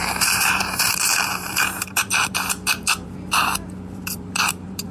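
Surgical suction tip slurping in an upper molar extraction socket, a steady hiss broken by irregular gulping pulses as it draws up blood and discharge through an oro-antral fistula into the sinus.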